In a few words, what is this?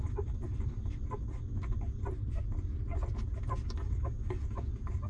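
puppy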